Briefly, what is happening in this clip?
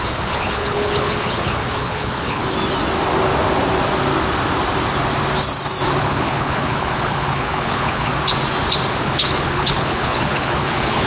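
Honey bee swarm humming, with the buzz of single bees drifting up and down in pitch as they fly about the cluster. Short bird chirps break in a few times.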